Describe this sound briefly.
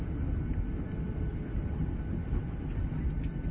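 Airliner cabin noise on the runway during landing.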